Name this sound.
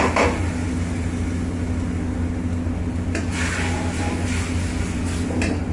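wok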